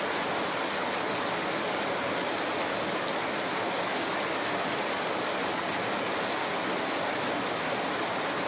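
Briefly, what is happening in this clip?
Fast stream rushing and splashing over boulders in white-water rapids: a steady, even rush of water.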